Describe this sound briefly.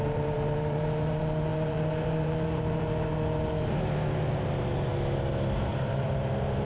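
Motor-vehicle engine running under way, with road and wind noise.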